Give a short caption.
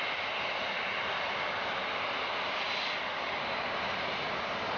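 Cargolux Boeing 747 freighter's four jet engines running steadily as the aircraft taxis and turns on the runway: an even engine rumble with a thin high whine held above it.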